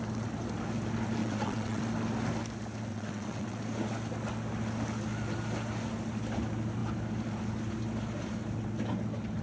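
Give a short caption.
Small fishing boat's diesel engine running steadily under way, a low hum that holds one pitch.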